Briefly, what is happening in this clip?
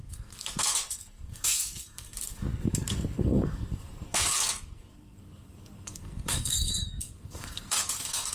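Irregular sharp knocks, taps and clinks of hand tools working on a window frame, with occasional heavier bumps.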